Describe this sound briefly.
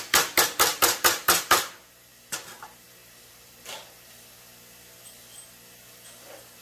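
A hammer striking a bent steel engine push rod laid on a wooden block, straightening it.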